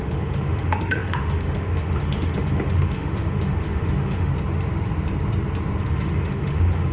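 Silicone basting brush stirring a thick tomato-based sauce in a ceramic bowl: a quick, irregular run of light clicks as it taps and scrapes the bowl, over a low steady hum.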